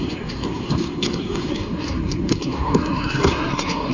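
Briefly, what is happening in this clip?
A utility knife slitting the packing tape and cardboard of a large carton, with scraping and light knocks on the cardboard.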